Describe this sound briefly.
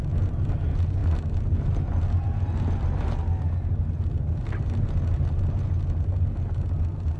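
Car cabin noise while driving.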